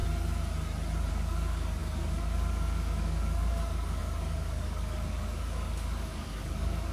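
Forklift engine running steadily while pulling a car on a tow strap: a low drone with a faint steady whine above it.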